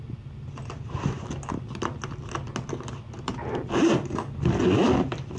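Plastic packaging crinkling and rustling with scattered small clicks and taps as a hard-shell drone carrying case is handled, with two louder rustles about three and a half and four and a half seconds in.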